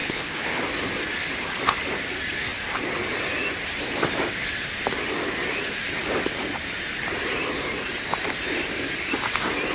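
Outdoor ambience: a steady high hiss of insects, with a few faint scattered clicks.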